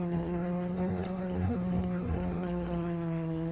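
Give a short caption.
DJI Flamewheel F330 quadcopter's brushless motors and propellers humming steadily in flight, one pitched drone with many overtones.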